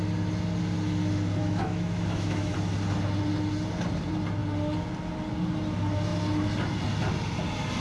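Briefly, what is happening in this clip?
Caterpillar M318C wheeled excavator's diesel engine running steadily while the machine works its boom and bucket.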